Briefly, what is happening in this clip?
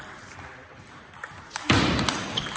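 Table tennis rally: the ball clicking sharply off bats and table in a string of hits.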